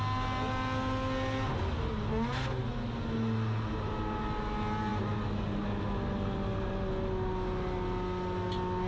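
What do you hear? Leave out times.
Mazda RX-8's 192 PS four-port Renesis rotary engine at racing speed, sounding through a home-built long-tube exhaust with a Borla rear silencer.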